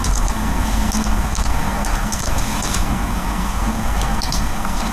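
Typing on a computer keyboard: about a dozen irregular key clicks as a password is entered, over a steady low hum.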